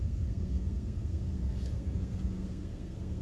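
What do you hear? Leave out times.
Cabin noise of an Embraer 145 rolling along the runway after landing: a steady low rumble, with the rear-mounted Rolls-Royce AE 3007 turbofans humming at one steady low pitch. A few faint clicks and rattles come through.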